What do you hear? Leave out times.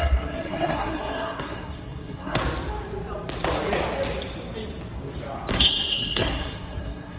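Soft volleyball rally in a gym: repeated sharp slaps of hands and forearms on the light rubber ball and its thumps on the wooden floor, echoing in the hall, with players' voices calling between hits.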